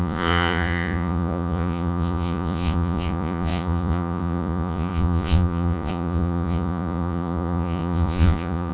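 Scissors snipping through paracord strands: scattered sharp clicks and snips, the loudest near the end. A short breathy vocal sound about half a second in.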